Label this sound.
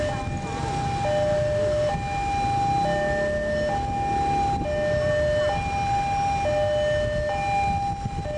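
crossing alarm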